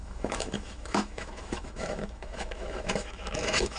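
A small cardboard box being opened by hand: paper and flaps rubbing, with a few sharp clicks, the sharpest about a second in and another near the end.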